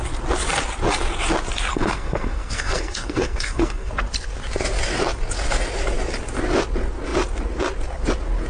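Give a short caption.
Ice chunks coated in matcha powder being bitten and crunched between the teeth: a rapid, irregular run of sharp crunches.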